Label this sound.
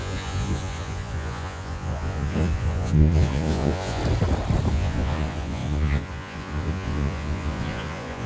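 wind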